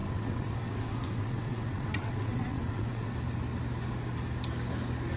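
Beef sizzling on a tabletop Korean barbecue grill under a steady low hum, with a couple of light clinks of metal tongs on the grill.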